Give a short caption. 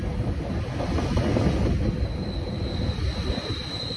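GO Transit bilevel passenger coaches rolling past close by as the train slows, with a heavy rumble of wheels on rail.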